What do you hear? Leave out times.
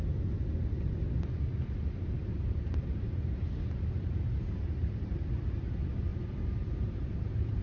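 Steady low rumble of engines and airflow heard inside the cabin of a Boeing 787-8 Dreamliner on its descent to land.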